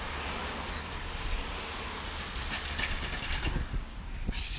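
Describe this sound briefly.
Wind buffeting a phone microphone.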